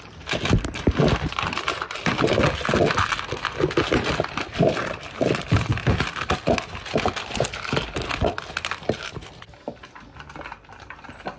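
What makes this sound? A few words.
cat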